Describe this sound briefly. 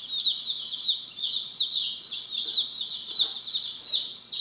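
A box of newly shipped Light Brahma chicks peeping nonstop, many high, short peeps overlapping into a steady chorus.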